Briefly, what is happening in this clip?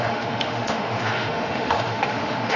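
Wire whisk stirring chicken gravy in a saucepan, its wires clicking and scraping against the pan in irregular taps, over a steady low hum.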